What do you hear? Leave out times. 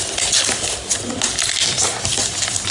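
A sheet of paper rustling and crinkling as it is folded and creased by hand, in short, irregular crackles.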